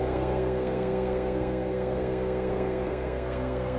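1997 Nissan 50 hp two-stroke outboard motor running steadily with the boat under way, its drone mixed with the rush of the wake behind the stern.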